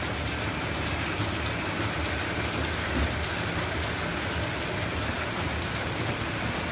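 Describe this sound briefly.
ZD-F450 square-bottom paper bag machine running steadily at production speed: a continuous, even mechanical din.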